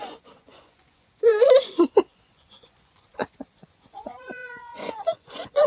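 A cat meowing several times in drawn-out calls, the loudest and most wavering about one and a half seconds in, with a few faint clicks between the calls.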